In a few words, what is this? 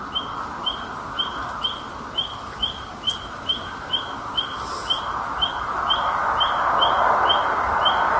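animal call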